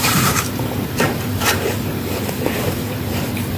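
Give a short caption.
Crunching bites and chewing of frost-covered ice popsicles: irregular sharp cracks and crackles of ice breaking between the teeth.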